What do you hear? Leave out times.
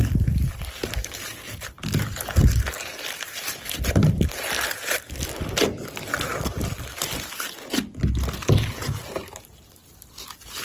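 Hands squishing, stretching and kneading glossy slime: a steady run of irregular sticky clicks, pops and crackles.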